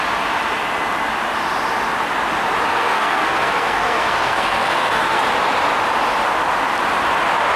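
Steady rushing noise of vehicles, growing slightly louder toward the end: a distant JR East 701 series electric train approaching on the line, mixed with road traffic.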